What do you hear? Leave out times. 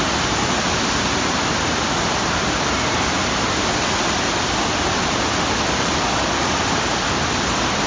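FlowRider surf simulator's sheet of water rushing steadily up the slope and breaking into spray along the wave.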